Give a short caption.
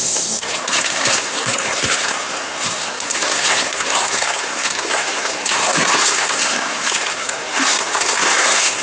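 Hands scooping and splashing in shallow muddy water, with irregular sloshing and trickling.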